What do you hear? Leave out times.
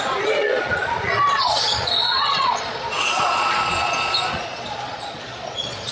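Basketballs bouncing on hardwood courts amid scattered voices, echoing in a large multi-court gym.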